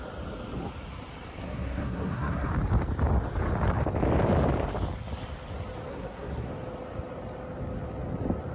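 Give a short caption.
Sea waves breaking on a rocky shore.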